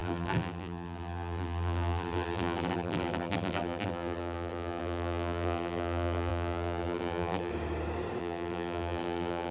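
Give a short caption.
Electric motors and gears of an RC Huina excavator whirring, their pitch rising and falling as the arm and tracks move.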